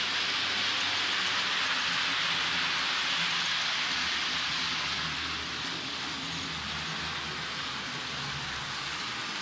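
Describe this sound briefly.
H0-scale model train running on the layout's track.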